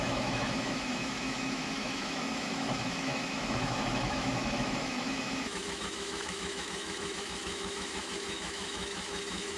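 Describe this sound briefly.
Flashforge Adventurer 5M Pro CoreXY 3D printer running a high-speed print: a steady mechanical whir with a few steady tones.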